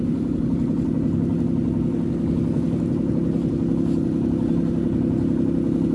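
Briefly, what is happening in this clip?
An engine running steadily at an even speed.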